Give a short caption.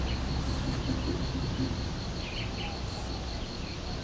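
Outdoor insect chorus: an insect trills steadily in a high, evenly pulsed tone, with a few short bird chirps scattered through and a low rumble underneath.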